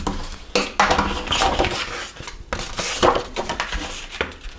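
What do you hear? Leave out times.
Hands folding and creasing cardstock along its pre-scored lines on a cutting mat: paper rustling and sliding, broken by a few sharp taps and knocks as the card is pressed flat and set down.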